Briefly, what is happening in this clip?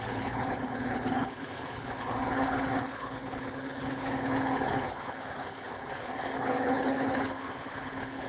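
Benchtop bandsaw running with a steady hum, its blade cutting through a block of balsa wood. The sound swells louder in several stretches.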